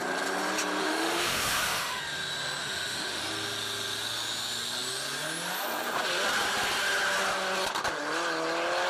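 Drag-race cars launching from the start line and accelerating hard down the strip. The engine note climbs in several rising sweeps as they shift up through the gears.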